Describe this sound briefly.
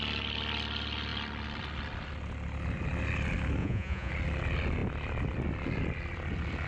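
Single-engine piston propeller airplanes flying past: a steady engine and propeller drone.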